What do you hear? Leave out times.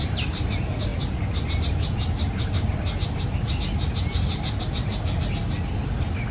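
Forest ambience: a steady, fast-pulsing insect trill, dropping out briefly a few times, with short falling bird chirps over it now and then and a low rumble underneath.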